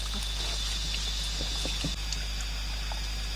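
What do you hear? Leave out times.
Water pouring from a bamboo spout and splashing onto hands and stones, with bursts of louder splashing later on, over a steady high-pitched insect whine.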